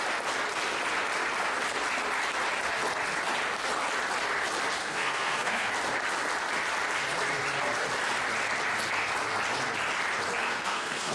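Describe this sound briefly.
Audience applauding, breaking out all at once and holding at a steady, dense level.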